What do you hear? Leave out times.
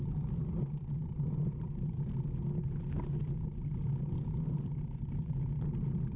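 Steady rushing noise of a mountain bike descending fast: wind on the bike-mounted camera's microphone and tyres rolling over slushy dirt, with scattered clicks and rattles from the bike.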